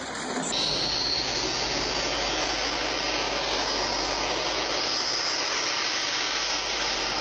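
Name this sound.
truck engine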